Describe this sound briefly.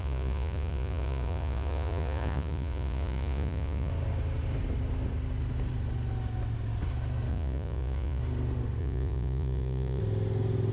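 Car driving along: steady engine and road hum whose pitch shifts slowly.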